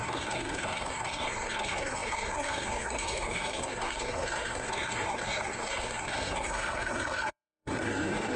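Tanker truck's engine idling steadily. It breaks off briefly about seven seconds in, and an engine hum with a slightly different tone carries on afterwards.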